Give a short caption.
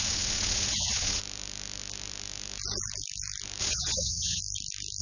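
Steady high-pitched hiss over a low electrical hum, with no distinct sound events.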